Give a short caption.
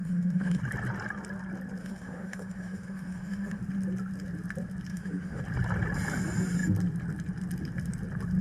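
Underwater sound of a scuba diver breathing through a regulator.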